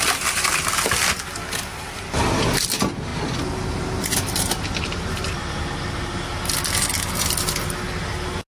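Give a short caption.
Steel train wheels rolling slowly along the rail with a steady low rumble, crushing objects laid on the rail with repeated cracks and crackling snaps.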